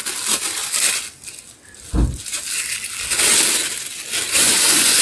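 Thin plastic bag crinkling and rustling as it is handled, in bursts, loudest near the end. A brief low thump about two seconds in.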